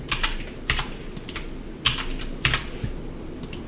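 Computer keyboard typing: about ten separate, irregularly spaced keystrokes as a password is typed in.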